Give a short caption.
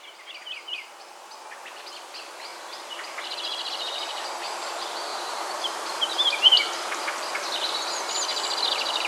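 Outdoor ambience fading up from silence: birds chirping and trilling over a faint steady hum.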